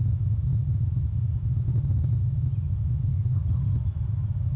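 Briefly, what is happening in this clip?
Steady low rumble.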